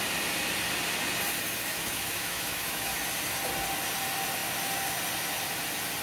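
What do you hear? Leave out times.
Large sawmill band saw running steadily and cutting lengthwise through a long timber board. The tone shifts a few times as the cut goes on.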